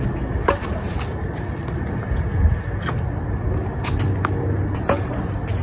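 Yonex Ezone tennis racket striking balls: two sharp pops about four seconds apart, with fainter knocks in between, over a steady low background noise.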